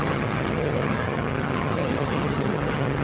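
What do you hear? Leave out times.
City street traffic: vehicles passing with their engines running, over a steady hum of traffic.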